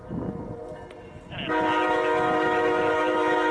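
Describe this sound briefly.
Norfolk Southern SD40E locomotive's air horn sounding a short blast.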